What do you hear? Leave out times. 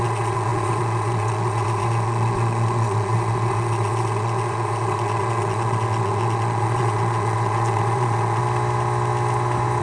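Aquarium pump humming steadily, a low even drone that does not change.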